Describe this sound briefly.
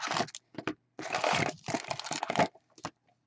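2015-16 SP Authentic hockey card packaging being torn open and handled.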